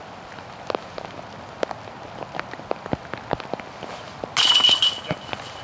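Rain falling, with scattered drops ticking close by. About four and a half seconds in, a sudden metallic clash rings and fades over about a second: a disc striking the chains of a disc golf basket.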